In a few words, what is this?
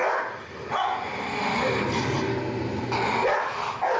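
dog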